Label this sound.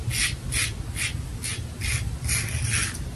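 safety razor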